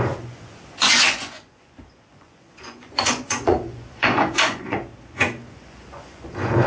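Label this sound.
milling machine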